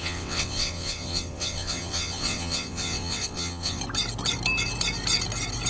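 Metal spoon stirring a thin sauce of minced garlic in a ceramic bowl, clinking and scraping against the bowl in quick repeated strokes, with a brief pause about one and a half seconds in.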